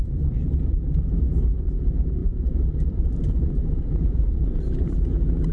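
Steady low rumble inside an airliner's cabin while it taxis, its jet engines running at idle.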